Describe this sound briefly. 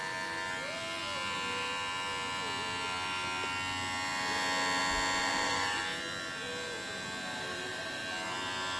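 Kemei 809A cordless hair clipper running steadily, its motor and blade giving a continuous hum of many fine steady tones.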